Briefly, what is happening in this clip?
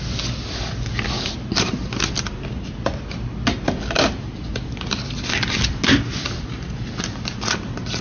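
Chrome trading cards being slid into soft plastic penny sleeves and rigid plastic toploaders: faint, irregular rustling with sharp little plastic clicks and scrapes.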